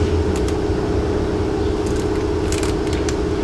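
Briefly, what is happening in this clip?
A few light metallic clicks and clinks of hand tools and fasteners being worked in a car's engine bay, over a steady hum that runs throughout.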